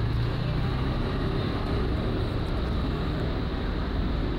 塘岐村, Beigan Township - In the street
In the street, Small village